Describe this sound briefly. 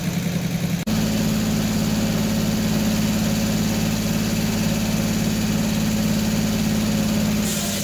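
Circular sawmill running: the large circular blade spins and saws through a log on the carriage, over a steady droning hum from the mill.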